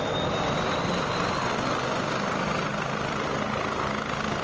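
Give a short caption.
Steady drone of light aircraft at an airfield: the piston engine and propeller of a small single-engine Cessna taxiing, mixed with helicopter rotor and engine noise.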